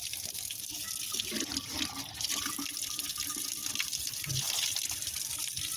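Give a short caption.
Artesian well water pouring steadily from a metal pipe spout and splashing onto a metal grate in a stone basin.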